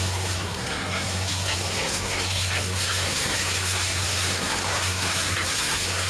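Tall grass and brush rustling and swishing as a setter puppy runs through it, in quick irregular strikes over a steady low hum.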